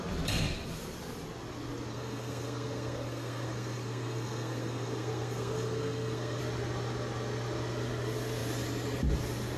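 A sharp knock about half a second in, then a bathroom exhaust fan starts and runs with a steady low hum; a dull thump near the end.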